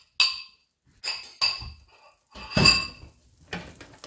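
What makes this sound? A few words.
frying pan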